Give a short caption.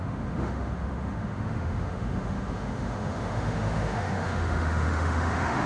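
Road traffic: a low steady engine hum.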